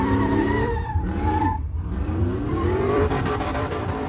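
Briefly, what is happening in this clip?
Pickup truck drifting in circles. Its engine revs up and down and its tires squeal on the asphalt.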